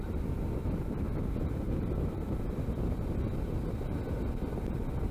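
Motorcycle cruising at road speed: steady wind noise on the microphone over a low rumble of engine and road.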